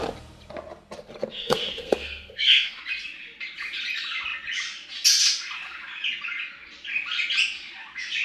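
Budgerigars chattering and squawking: a busy run of short, harsh calls from about two seconds in, stopping just before the end.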